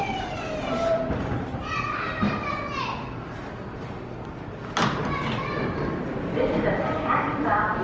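R160 subway train's motor whine falling in pitch and fading as the train comes to a stop, over platform noise with voices. A single sharp thump about four and a half seconds in.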